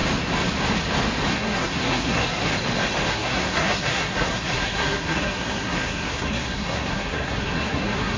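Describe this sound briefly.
Freight train's boxcars and tank cars rolling past: a steady rumble and clatter of wheels over the rails.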